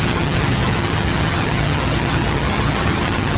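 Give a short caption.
Heavy rain falling steadily on open water and grass, an even hiss.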